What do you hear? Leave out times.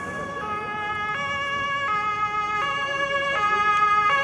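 German fire-engine two-tone sirens (Martinhorn) sounding the alternating high-low call.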